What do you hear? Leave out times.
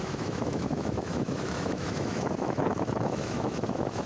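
Steady wind buffeting the microphone of a moving motorcycle, a constant low rumble of wind and road noise.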